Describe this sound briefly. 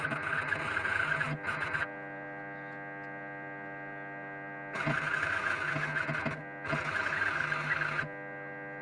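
Stick (arc) welding on steel pipe: five bursts of the arc's frying crackle.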